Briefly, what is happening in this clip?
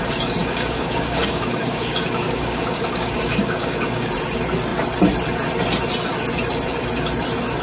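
Microwave oven running with a steady hum, heard through computer speakers, with occasional sharp pops and small crackles from the chocolate-covered cherries heating inside.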